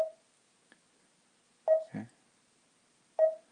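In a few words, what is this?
GPS beep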